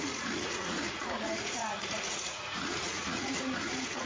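Electric stand mixer running in a stainless-steel bowl, whipping eggs with sugar; a steady, dense whirring with metallic rattling.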